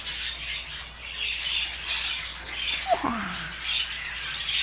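Many caged parrots, budgerigars among them, chattering and squawking continuously. One call slides down in pitch about three seconds in.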